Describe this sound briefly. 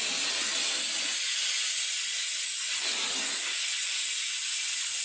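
Gas torch flame hissing steadily as it melts a tubular lead-acid battery's plate lugs into their lead connecting strap.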